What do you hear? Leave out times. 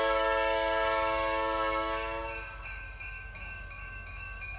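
Freight diesel locomotive's multi-chime air horn.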